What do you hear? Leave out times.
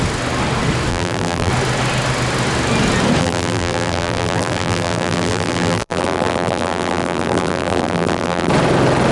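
Steady engine drone at a rescue site, with a low hum throughout.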